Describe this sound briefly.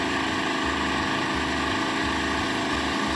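Small petrol engine of a power sprayer running steadily as it drives the pump that feeds a spray gun.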